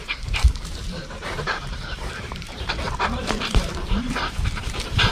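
Rottweiler puppy panting as she tugs at a rag tug toy, with short scuffling noises and a sharp click a little under three and a half seconds in.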